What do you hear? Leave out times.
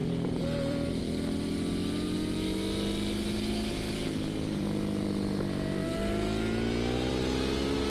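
Motorcycle engines accelerating through the gears, heard from a Ducati Hypermotard's seat with a sports bike close ahead.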